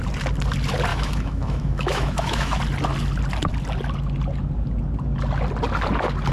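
A hooked fish splashing and thrashing at the water's surface beside a kayak while it is pulled in by hand, with water sloshing and a sharp click about three and a half seconds in.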